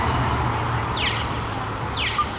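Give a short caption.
Downtown street ambience.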